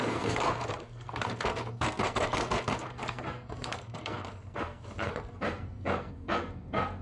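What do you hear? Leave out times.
Clear plastic film and a thin plastic blister tray crinkling and crackling under hands as a boxed action-figure set is unwrapped.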